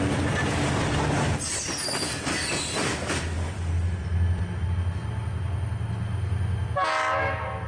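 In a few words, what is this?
freight train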